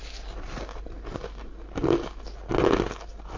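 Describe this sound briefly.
Crushed ice being bitten and chewed, a rapid run of crisp crunches.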